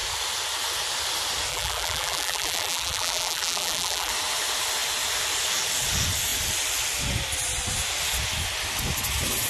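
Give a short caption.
Sandblasting cabinet running.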